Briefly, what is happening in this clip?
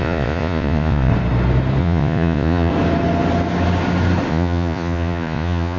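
Diesel railcar train (JR Central KiHa-series DMU) moving away: wheels clattering over rail joints and running noise that slowly fade.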